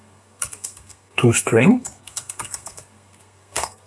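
Typing on a computer keyboard: short runs of quick keystrokes with pauses between them. A brief low voiced murmur around the middle is the loudest sound.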